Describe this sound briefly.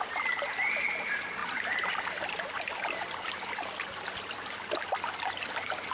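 Shallow water trickling steadily, full of small ticks and splashes. A few brief higher-pitched sounds rise over it now and then.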